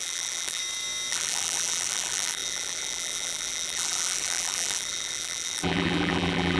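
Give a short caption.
Myford lathe running with a low, even hum.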